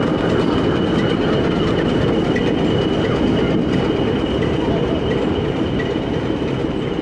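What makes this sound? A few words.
train wheels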